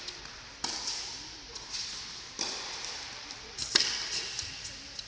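Tennis ball being struck and bouncing on an indoor hard court: three sharp pops, about a second, two and a half and four seconds in, the last a quick double, each echoing briefly in the hall. Quiet spectator murmur underneath.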